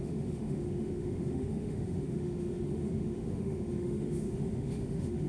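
Steady engine and air-conditioning noise inside the cabin of an Airbus A320neo idling on the ground. It is a constant low rumble with a steady hum on top.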